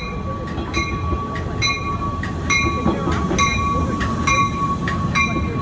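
Stadler GTW diesel multiple unit train pulling into a station platform with its bell ringing steadily, about once a second. About three seconds in, a low rumble of the engine and wheels builds as the cars pass close by.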